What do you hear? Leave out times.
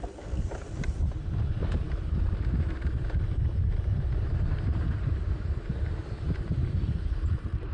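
Mountain bike riding fast along a dirt forest singletrack: a steady low rumble of tyres and wind on the microphone, with scattered clicks and rattles from the bike over the bumps.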